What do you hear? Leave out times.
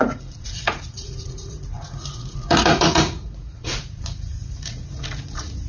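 Coffee-machine cleaning solution foaming and fizzing on a heavily soiled coffee-machine drip tray, a faint, dense crackle of bursting bubbles.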